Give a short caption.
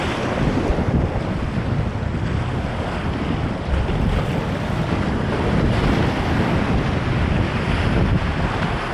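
Whitewater rapid rushing and crashing around a kayak, with wind buffeting the action-camera microphone into a heavy rumble. Paddle strokes splash into the waves now and then.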